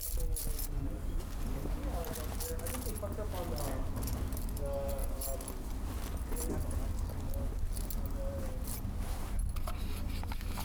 Sound effects > Objects / House appliances
Junkyard Foley and FX Percs (Metal, Clanks, Scrapes, Bangs, Scrap, and Machines) 175
Ambience, Bash, Clank, dumpster, Foley, garbage, Junk, Metallic, Percussion, Robot, Smash, tube